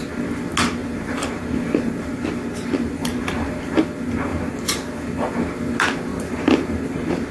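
A person chewing crunchy edible clay with the mouth closed: irregular crisp crunches and clicks, roughly one every half second to second.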